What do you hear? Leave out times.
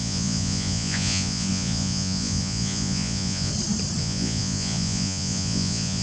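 Steady high-pitched drone of insects, crickets or cicadas, over a low steady rumble of background noise, with a few short chirping calls and occasional light clicks.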